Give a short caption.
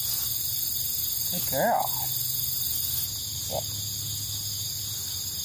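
Steady high-pitched chorus of insects chirring in the background, with a few short spoken dog commands breaking in.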